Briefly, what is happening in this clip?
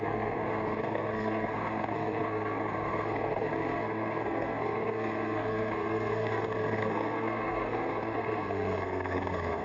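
1979 Kawasaki Invader 440 snowmobile's two-stroke engine running steadily under way.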